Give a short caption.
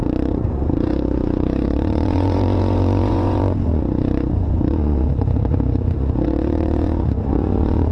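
Off-road vehicle's engine heard onboard at full speed on packed snow, revving up and down as the throttle opens and closes through corners.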